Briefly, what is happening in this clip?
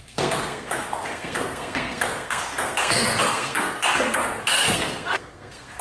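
Table tennis rallies: the ball clicking back and forth off the bats and the table in quick exchanges, broken by several short silent breaks.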